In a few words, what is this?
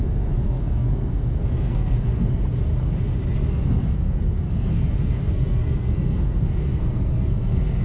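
car engine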